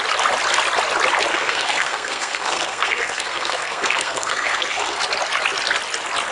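Flowing river water: a steady rushing hiss with many small splashes in it, swelling in at the very start.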